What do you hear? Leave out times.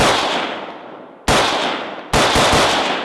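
Custom AR-15 with a 5.56 mid-length barrel firing semi-automatically.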